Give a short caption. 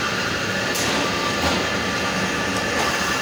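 Steady mechanical drone of a PVC wire-coating line running, with a few light knocks.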